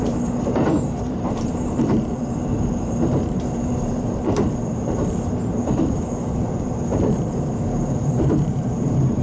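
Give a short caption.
JR Kyushu 783 series electric multiple unit running between stations, heard from inside the leading car.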